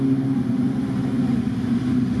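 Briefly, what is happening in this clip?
An engine running.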